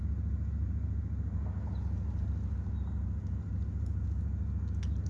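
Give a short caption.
A steady low rumble with a couple of faint clicks; the angle grinder is not running.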